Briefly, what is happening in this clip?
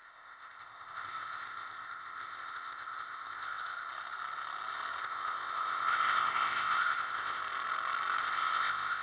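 Motorcycle engine and road noise heard through an action camera mounted on the moving bike, a steady mechanical din.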